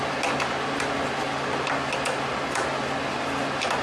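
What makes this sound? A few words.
wrench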